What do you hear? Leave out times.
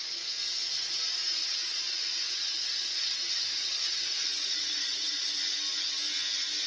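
Harbor Freight Warrior angle grinder with a 36-grit sanding disc running steadily against welds on a steel truck frame, grinding them smooth.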